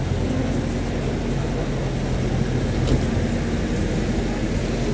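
Steady street traffic noise, carried by the low, even engine hum of a red London double-decker bus running close by at the kerb.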